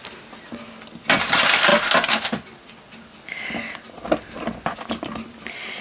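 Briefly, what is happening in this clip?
Kitchen handling sounds: dishes and utensils knocking and clinking lightly.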